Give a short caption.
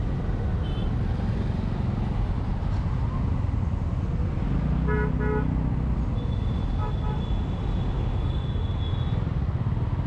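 City road traffic heard from a motorcycle.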